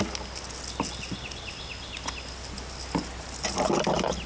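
Scattered faint clicks and taps from handling a freshly caught peacock bass held on a lip gripper, with a brief rustling burst near the end. A run of faint short falling chirps sounds in the background early on.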